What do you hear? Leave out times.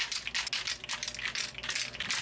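A Duracoat two-part aerosol can being shaken hard by hand, its mixing ball rattling in a fast, even rhythm. The shaking mixes in the hardener just released from the can's internal cylinder.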